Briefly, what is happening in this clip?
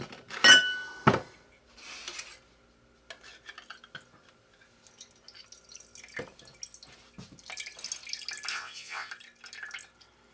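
Metal food cans clinking and clanking against the counter and each other.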